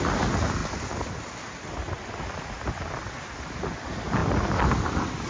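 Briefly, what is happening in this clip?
Rough Black Sea surf breaking and washing through the concrete tetrapods of a breakwater, with wind buffeting the microphone.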